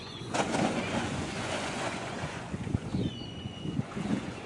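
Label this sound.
water splash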